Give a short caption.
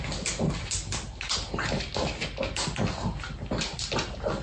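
Pug sniffing and snuffling in quick, irregular bursts, its nose pushed into the gap under a cabinet.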